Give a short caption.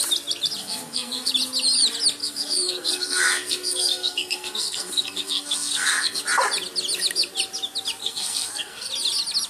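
Chickens: young chicks peeping constantly and high.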